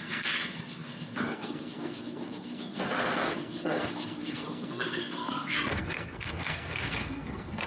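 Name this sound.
hand sanding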